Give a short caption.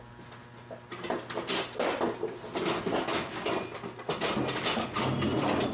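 A chair being moved into place off camera: an irregular series of knocks, clunks and scrapes.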